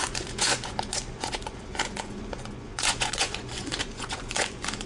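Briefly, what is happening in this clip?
Foil trading-card pack wrappers being torn open and crinkled by hand, with cards being handled. The sharp crinkles come in irregular clusters over a low, steady hum.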